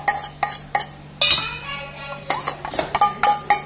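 A steel spoon scraping and clinking against a steel bowl and pot, knocking wet spice paste out of the bowl. Quick sharp clinks with a short metallic ring, easing off for about a second midway, then resuming.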